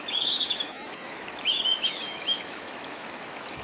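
Shallow woodland stream trickling steadily over leaves and twigs, with a songbird calling in short chirps during the first two and a half seconds.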